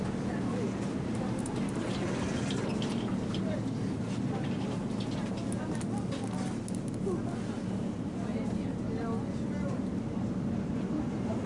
Old model tram.
Tech Note : Olympus LS5 Internal microphones.
19 May 2022, 20:40